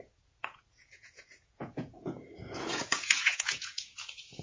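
Baseball cards handled and flipped through by hand: a few faint clicks, then about three seconds in a short stretch of cards sliding and flicking against each other.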